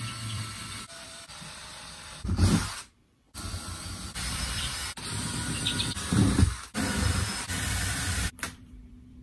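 Handling noises from clearing a wall: stickers being peeled off a door and a road sign being worked loose, heard as rustling and scraping with two dull thumps. The sound comes in short clips joined by abrupt cuts, with a moment of dead silence about two and a half seconds in.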